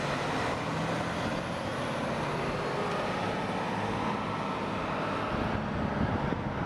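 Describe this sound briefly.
Heavy diesel semi dump trucks pulling away close by, engines running loud with the pitch climbing and dropping in steps as they shift up through the gears.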